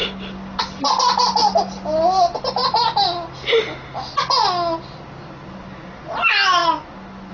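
A baby laughing and squealing in a string of short, high-pitched bursts with quiet gaps between, several of them falling in pitch; a longer, louder squeal comes about six and a half seconds in.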